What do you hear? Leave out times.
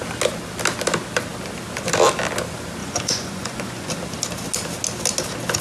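Scattered light clicks and taps of small parts being handled as a wire is fitted onto an ATV starter solenoid.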